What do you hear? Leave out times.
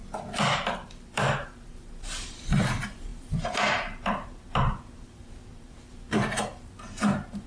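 Cardboard jigsaw puzzle pieces being handled on a puzzle board: picked up, slid and set down, making irregular soft taps and short scrapes, in small clusters with pauses between.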